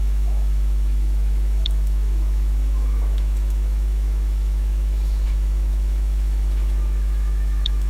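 Steady low electrical hum with its overtones, with a faint click about one and a half seconds in and another near the end.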